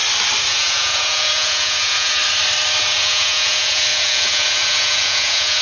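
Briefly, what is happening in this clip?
A steady, even hiss, with a faint steady tone under it.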